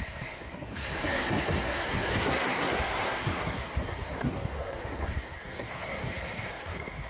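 A small wave washing up over the sand and rolling back, swelling about half a second in and fading again, with wind buffeting the microphone.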